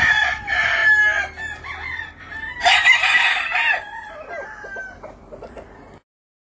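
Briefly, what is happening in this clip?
Gamefowl roosters crowing repeatedly.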